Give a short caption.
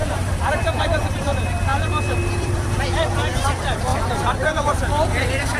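Crowd of protesters talking and calling out over one another, many voices at once, over a steady low rumble.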